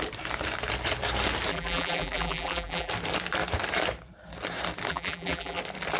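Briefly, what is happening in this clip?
Plastic packaging crinkling and rustling as a rolled-up diamond-painting canvas is worked into its plastic sleeve.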